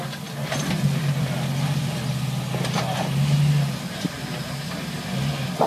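Jeep Wrangler YJ engine running at low revs as it crawls over granite boulders, rising briefly in revs about three seconds in before settling again.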